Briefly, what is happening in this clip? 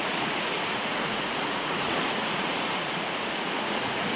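Surf washing onto a sandy beach.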